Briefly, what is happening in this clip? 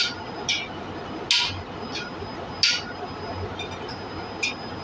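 Hammer blows on a steel driver, seating a new exhaust valve seat insert in a cylinder head.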